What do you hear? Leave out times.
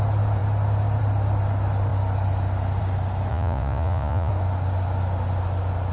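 Corvair 3.0 air-cooled flat-six engine and propeller of a Sonex Waiex, a steady low drone heard from inside the cockpit, easing down a little in pitch and level as the aircraft flies the landing pattern.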